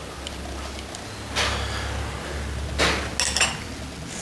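Small steel parts of a Triumph Spitfire rocker arm assembly clinking and sliding as a rocker arm and spring are fitted onto the rocker shaft, with a few sharp metal clicks a little under three and a half seconds in. A low steady hum runs underneath.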